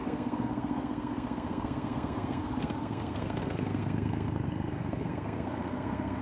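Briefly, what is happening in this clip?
Walk-behind power tiller's engine running steadily while it pulls a loaded trolley.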